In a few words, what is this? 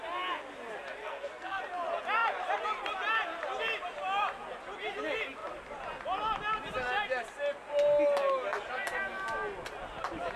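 whistle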